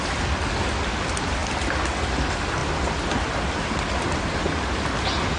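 Steady rushing noise of a flowing river, with a few faint ticks or drips scattered through it.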